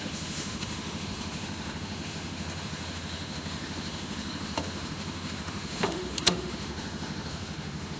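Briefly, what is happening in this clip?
Stationary diesel engine running steadily at an even beat, driving an irrigation water pump.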